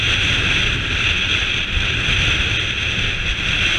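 Wind buffeting a bike-mounted camera microphone, over the steady low rumble of mountain-bike tyres rolling on a dirt track.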